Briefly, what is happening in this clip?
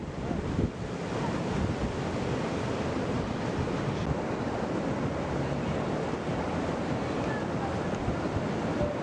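Ocean surf breaking close by: a steady, even rush of waves and whitewater.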